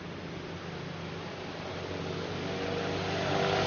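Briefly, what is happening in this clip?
Traffic noise from motor vehicles over a low steady engine hum.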